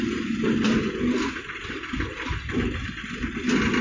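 Heavy engine running with a steady hum and a sharp knock about a second in. It eases off to a rougher, quieter run, then grows louder again near the end.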